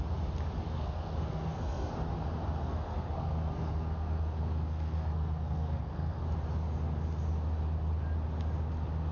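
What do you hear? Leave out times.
A steady low hum of an engine or motor running, with no change in pitch.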